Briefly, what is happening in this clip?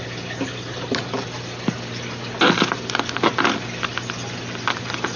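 Old vinyl record playing with no voice on it: a steady low hum and faint surface hiss.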